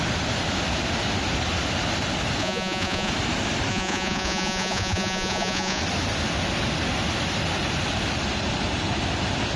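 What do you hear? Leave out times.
Water overflowing a dam, rushing loudly and steadily with a very strong flow.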